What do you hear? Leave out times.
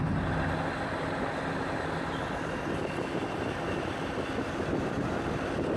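John Deere 120C excavator's diesel engine idling steadily.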